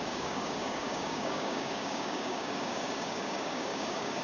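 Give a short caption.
Jet aircraft turbine running on an airfield ramp: a steady high whine over a broad roar.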